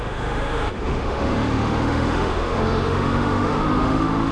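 Suzuki V-Strom 1050DE's 1037 cc V-twin under hard acceleration. The engine note climbs in pitch and drops back at each upshift, twice, as the bike gathers speed.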